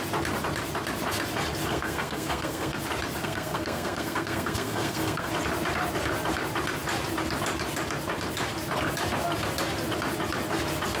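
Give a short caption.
Power hammer rapidly pounding a red-hot steel block held in tongs, a fast, even run of blows, with a steady machine hum underneath.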